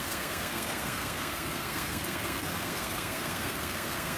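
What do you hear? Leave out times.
Steady heavy rain falling on a lawn, paved path and wet porch deck: an even, unbroken hiss of rain with no let-up.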